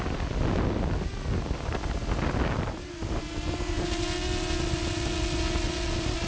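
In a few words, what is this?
drone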